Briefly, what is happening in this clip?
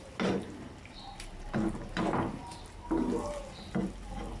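Wooden spatula stirring chunks of chicken and pork through a thick sauce in a nonstick frying pan.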